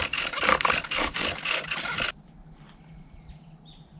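Bow drill in use: a wooden spindle grinding and squeaking in a wooden fireboard as the bow is sawed rapidly back and forth, a dense run of scraping strokes that stops abruptly about two seconds in. Faint bird calls follow.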